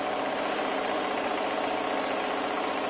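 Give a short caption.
Domestic sewing machine running steadily without a pause while free-motion quilting a small meander stitch, a continuous motor hum with the rapid even chatter of the needle.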